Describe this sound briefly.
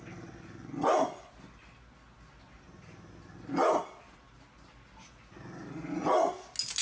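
Brindle pit bull barking.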